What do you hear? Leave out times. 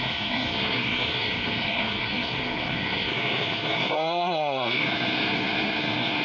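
Ventrac compact tractor's engine and front-mounted leaf blower running steadily while blowing leaves.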